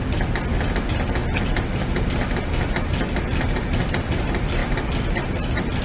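Hands sorting skeins of stranded embroidery floss on a table, making many small, irregular clicks and rustles as the threads are pulled apart.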